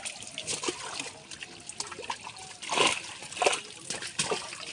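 Shallow water splashing and trickling as hands stir through a crowded heap of small live mola fish, with irregular splashes that are loudest about three seconds in.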